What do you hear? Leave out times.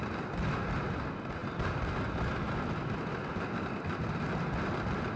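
Mascletà firecrackers exploding in a dense, unbroken barrage, the bangs running together into one continuous loud rumble. Heard through an action camera's waterproof housing.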